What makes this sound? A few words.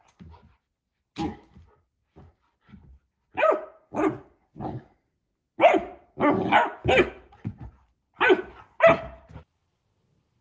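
dog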